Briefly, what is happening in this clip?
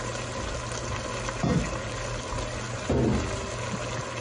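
Chicken and onions sizzling and simmering in a pot as hot water is poured in from a saucepan, with a few sharp knocks scattered through.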